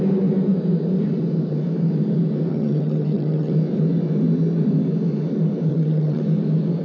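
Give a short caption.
Pen-style rotary tattoo machine running steadily as it shades skin, a continuous low buzzing hum.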